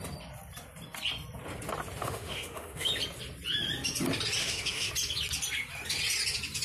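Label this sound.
budgerigar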